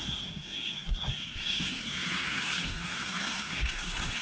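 Water poured out of a frying pan onto the dirt, a faint soft splashing hiss: the water the kielbasa was boiled in being drained off.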